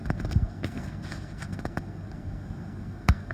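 Scattered light taps and clicks over a faint low hum, with a quick cluster of sharper knocks near the end.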